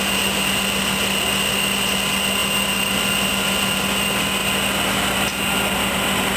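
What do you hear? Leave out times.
Fire engine's engine and water pump running steadily under load, a loud constant hum with a high whine over it.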